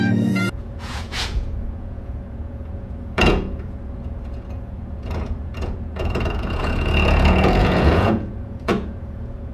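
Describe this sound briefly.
Hacksaw cutting a thin plastic sheet, about 1 mm thick, held in a vise: several runs of rasping saw strokes.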